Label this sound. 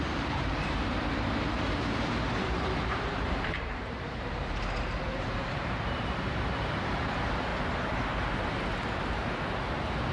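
diesel locomotive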